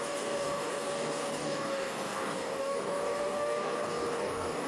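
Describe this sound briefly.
A cordless drill spins a brush pad scrubbing a fabric car seat with a steady motor whine.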